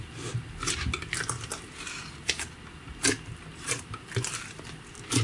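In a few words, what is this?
slime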